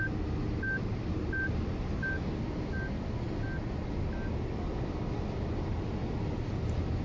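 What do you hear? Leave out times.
Steady road and engine noise inside a car's cabin at highway speed.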